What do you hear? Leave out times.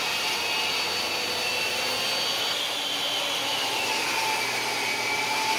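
DeWalt DWE7491 table saw running, cutting a glued-up walnut and hard maple panel into strips on a crosscut sled.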